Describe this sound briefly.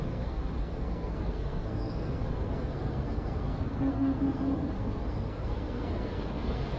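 Outdoor city street ambience: a steady low rumble of traffic, with a few faint brief sounds in the background.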